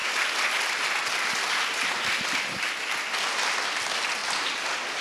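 An audience in a large hall applauding, steady sustained clapping.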